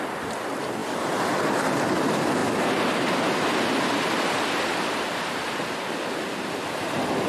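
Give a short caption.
Small surf breaking on a sandy beach.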